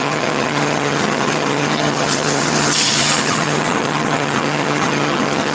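Bombardier CX-100 people-mover train standing at the platform with a steady hum from its onboard equipment. Its doors slide shut, with a brief hiss about two and a half seconds in.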